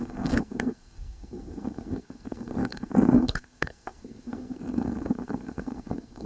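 Close-miked ASMR trigger sounds: soft, irregular wet clicks and low rustling right at the microphone, with a louder cluster of clicks about halfway through.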